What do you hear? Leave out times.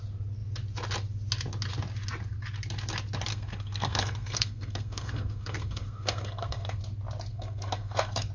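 A plastic bag of cosmetic clay being crinkled and pulled at while being torn open, a bag that is really hard to open: a run of crackles and rustles with short pauses.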